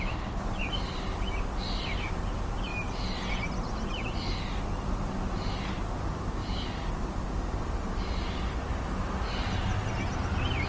Soundscapes > Nature
Evening birds relaxation 2
Calm birds singing in the late afternoon. Recorded on a iPhone 14 Pro Max with a TX wireless mic
ASMR, birds, calm, relax, Relaxation